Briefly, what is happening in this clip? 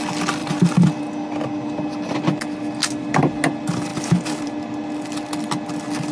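Rustling of plastic-wrapped products and soft knocks as they are packed into a cardboard shipping box, coming in scattered bursts.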